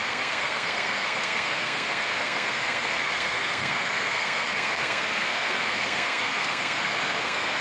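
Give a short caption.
Heavy tropical rain pouring down steadily, an even, unbroken hiss of rain on the ground and the standing floodwater.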